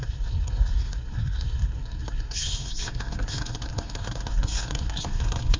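Shimano thumb shifter on a bicycle handlebar being pushed through its gears: a few irregular, scratchy clicks of the lever ratchet over a steady low rumble. The shifter is very stiff, a sign of a dirty, dragging shift cable.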